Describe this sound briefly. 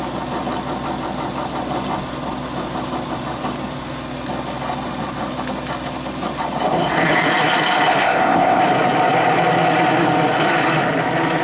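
Chinese mini lathe running under load as a 3/4-inch HSS twist drill cuts into 316 stainless steel.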